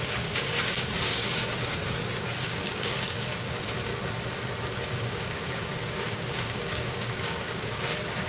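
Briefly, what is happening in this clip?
Oil sizzling and crackling steadily under a sabudana paratha frying on a hot tawa.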